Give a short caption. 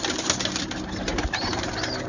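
Domestic pigeons cooing low and continuously, with scattered clicks and rustles.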